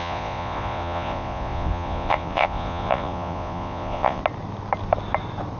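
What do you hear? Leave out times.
The brushless motor of a stretched Arrma Typhon 6S RC car whines as the car drives off down the road.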